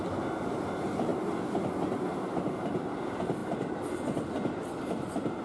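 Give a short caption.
Japanese railway level-crossing warning bell ringing steadily while Keihan Main Line electric trains pass, their wheels rumbling and clattering over the rails.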